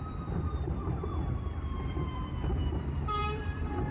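Emergency vehicle siren wailing with its pitch slowly falling, then a short loud horn blast about three seconds in, over a steady low rumble.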